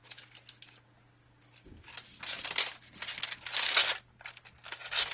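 Leafy plant stems rustling and crinkling as they are handled, in several uneven bursts.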